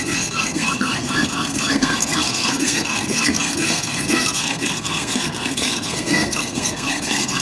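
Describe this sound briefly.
Steel kitchen knife blade stroked back and forth on a water-soaked whetstone: a steady wet scraping, stroke after stroke, as the dull edge is sharpened.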